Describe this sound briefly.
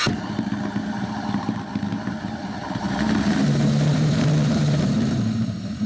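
Gluhareff G8-2 propane-fuelled pressure jet engine lighting off.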